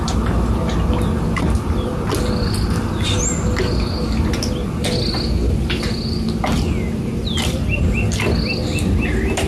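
Birds calling faintly with short high whistles and, about eight seconds in, a quick run of short chirps, over a low steady rush of wind or water with scattered sharp clicks.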